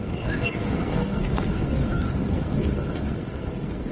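Small birds chirping in short calls in the background, with a single sharp click about one and a half seconds in.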